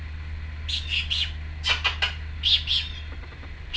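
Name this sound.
parrot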